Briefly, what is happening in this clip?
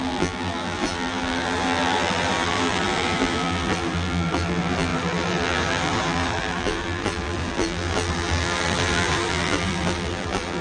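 Class 150 Sprinter diesel multiple unit passing at close range, its diesel engines running under a steady rumble while the wheels click sharply over the rail joints.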